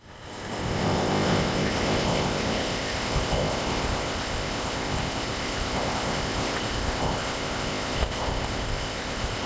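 Ellenroad Mill's steam mill engine running: a steady mechanical rumble with hiss, fading in just under half a second in.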